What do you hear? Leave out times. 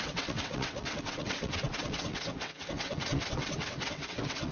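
Small hand transfer pump worked rapidly, pushing nitrous oxide gas into a pressurised plastic soda bottle.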